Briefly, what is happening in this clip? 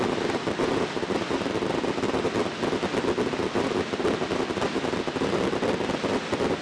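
Fireworks display.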